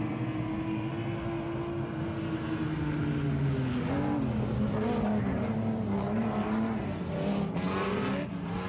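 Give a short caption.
A pack of speedway stock cars running laps of a dirt oval. Several engines run at high revs, their pitch rising and falling as the cars go through the turns and down the straight.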